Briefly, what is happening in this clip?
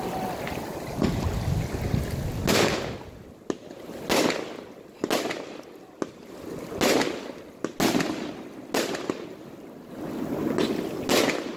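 Aerial fireworks firing in quick succession.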